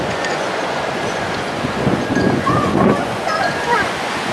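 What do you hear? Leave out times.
Blizzard wind buffeting the microphone.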